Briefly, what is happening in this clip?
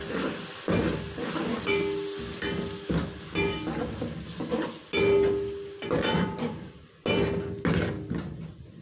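Hot oil sizzling as ginger-garlic paste is stirred into fried onions and cumin, with a metal ladle scraping and knocking against the metal pot.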